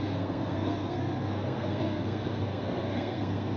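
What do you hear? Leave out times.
Wind turbine noise, a recorded example: a rushing noise over a steady low hum, its strength fluctuating in time, a sound of large fluctuation strength that is perceived as very annoying.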